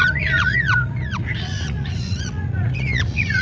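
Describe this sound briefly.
Tame songbirds being hand-fed crickets, calling over and over.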